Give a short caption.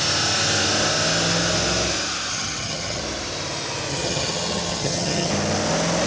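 Mercedes-Benz E55 AMG's supercharged 5.4-litre V8 under full throttle on a chassis dyno, its exhaust note rising in pitch through each gear and dropping back at each upshift, several times over.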